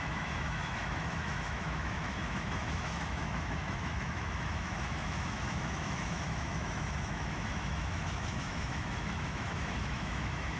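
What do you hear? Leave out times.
Florida East Coast Railway freight train's hopper cars rolling past, steel wheels on rail making a steady, continuous rumble.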